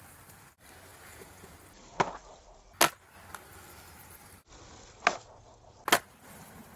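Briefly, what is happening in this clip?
Skateboard wheels rolling on concrete, broken by sharp pairs of clacks.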